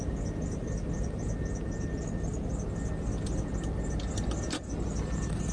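A high-pitched squeak repeats about three times a second inside a 2002 Cadillac Escalade, over a steady low rumble. One sharp click comes near the end.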